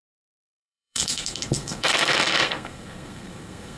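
A handful of plastic polyhedral dice rolled onto a wooden tabletop: a quick run of about eight clicks, then a dense clatter about two seconds in that dies away as the dice settle.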